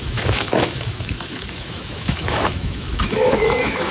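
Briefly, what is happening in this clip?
Wire mesh grill basket holding a large whole roasted fish, giving scattered light clicks and rustles as it is lifted and turned by hand.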